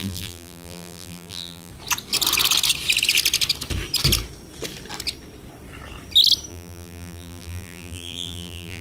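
Owl chicks calling. About two seconds in comes a rasping, rapidly pulsed call lasting nearly two seconds. Later there is a short sharp call, and near the end a thin chirp that rises and falls.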